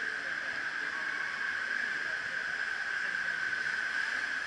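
Amusement-park ride vehicle travelling through a water-filled shed: a steady rushing hiss with a constant high hum.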